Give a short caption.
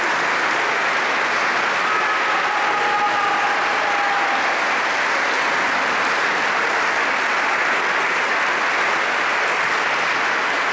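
Audience applauding, a steady dense clapping that holds an even level without a break.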